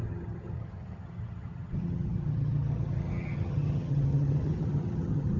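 Low V8 exhaust rumble of a Dodge Challenger R/T driving slowly past at close range. About one and a half seconds in, the engine note steps up in pitch and stays there.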